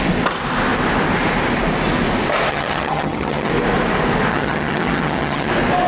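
Ice hockey game in an arena: a steady rushing din of play on the ice, cut by several sharp clacks of stick and puck, once about half a second in and a quick cluster around three seconds in.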